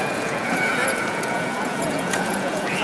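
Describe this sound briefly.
Footsteps of a group of people walking on hard paving, with voices talking around them.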